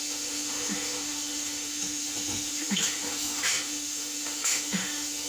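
Batter-coated green chillies deep-frying in hot oil: a steady sizzling hiss, with a few sharp clicks about two and a half to four and a half seconds in as a wire skimmer moves through the pan.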